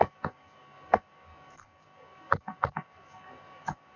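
Stylus tapping and clicking on a tablet screen during handwriting: about half a dozen sharp, irregular taps over a faint steady hum.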